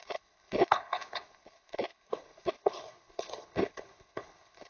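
A utensil knocking against the metal bowl of a stand mixer while cocoa sponge batter is being worked in it: a string of sharp, irregular taps, three about a second in, then a quicker run of about half a dozen.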